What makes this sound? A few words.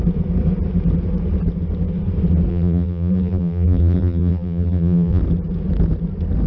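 wind noise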